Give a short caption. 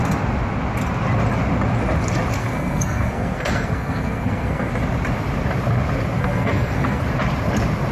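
Vintage electric tram rolling past on its rails: a steady low rumble of wheels and running gear, with a few sharp clicks along the way.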